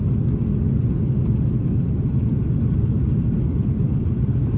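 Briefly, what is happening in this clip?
Steady low rumble inside the cabin of an Airbus A330-900neo on approach: noise from its Rolls-Royce Trent 7000 engines and the airflow, heard through the fuselage.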